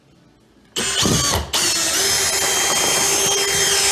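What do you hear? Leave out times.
Power drill driving the screws of an old brass deadbolt's thumb-turn plate to take the lock off.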